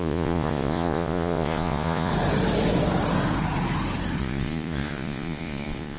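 Wind buffeting the action camera's microphone as a mountain bike rolls over grass, a steady low rumble, with a couple of light knocks from the bike.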